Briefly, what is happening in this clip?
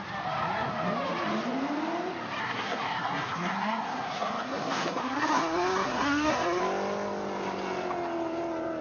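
Two drift cars running in tandem: engines revving up and down over and over, several pitches overlapping, with tyres skidding and squealing.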